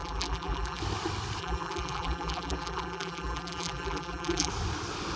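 Steady rush of a shallow creek running over a riffle.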